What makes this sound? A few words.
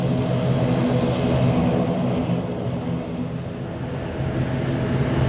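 aircraft engine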